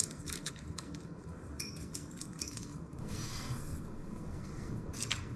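Dehydrated hot pepper strips being torn and crumbled by hand over a glass measuring cup: many small dry crackles and snaps, with a brief rustle about three and a half seconds in.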